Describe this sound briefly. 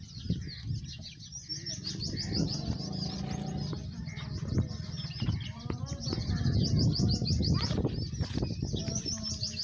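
Birds calling in repeated rapid, high trills.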